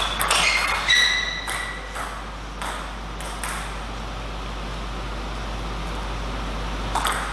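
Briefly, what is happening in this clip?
Table tennis ball clicking off rackets and the table in several short rallies of quick pings, separated by pauses, over a steady low hum.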